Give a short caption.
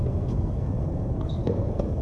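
Steady low rumble with a few sharp pops of a tennis ball off rackets and court, and a couple of brief shoe squeaks on the hard court.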